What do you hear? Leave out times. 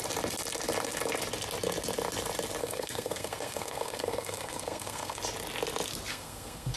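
Boiling water poured from a kettle into a pan of simmering hibiscus (sorrel) leaves, a faint bubbling, splashing crackle.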